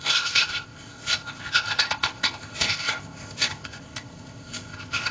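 Steel recoil spring scraping and clinking against the aluminium snowmobile recoil housing as it is wound in by hand, in irregular bursts of scrapes and clicks, busiest in the first half.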